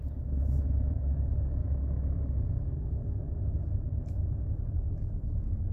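Steady low rumble of a vehicle's engine and road noise heard from inside the cab while driving.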